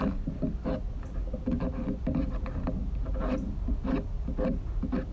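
Irregular small clicks, scrapes and rustles of hands handling things close to the microphone, a dozen or so short sounds spread unevenly.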